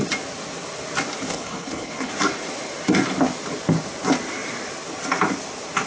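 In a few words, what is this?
test leads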